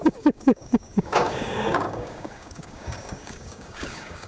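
A rapid, uneven run of hollow knocks on an aluminium fishing boat's deck and hull, about eight in the first second and a bit, followed by a short noisy rush.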